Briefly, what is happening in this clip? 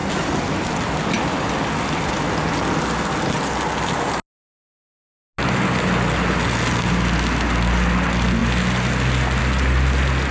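Flattened whole chicken and a pan of vegetables in oil sizzling on a grill grate over wood embers, with scattered small pops and crackles.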